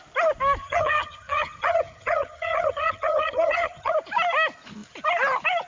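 Rabbit hounds baying on a rabbit's scent trail: a steady run of short barks, about two to three a second, with a brief break about four and a half seconds in.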